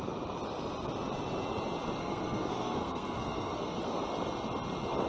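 Steady rushing wind noise from air streaming over the microphone of a nose-mounted Runcam 5 on a Bixler 2 foam plane in flight. A faint, high, steady whine runs under it.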